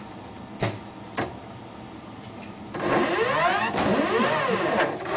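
Selective solder robot's drive motors whining, the pitch sweeping up and down in arcs as the motors speed up and slow down, starting about two and a half seconds in. Two sharp clicks come before it, about a second and a second in.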